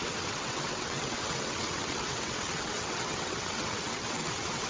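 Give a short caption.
Fast-moving muddy floodwater rushing in a steady, unbroken torrent.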